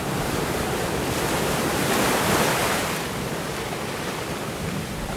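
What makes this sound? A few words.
waves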